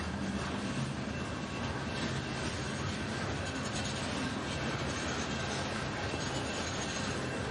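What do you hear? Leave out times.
Union Pacific freight train rolling past, a steady sound of railcars in motion with light clicking of steel wheels over rail joints.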